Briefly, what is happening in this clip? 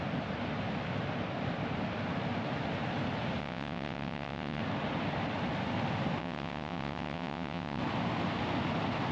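A John Deere S680 combine harvesting corn, with a John Deere 8310R tractor running alongside, makes a steady rushing machinery noise that grows louder as they come closer.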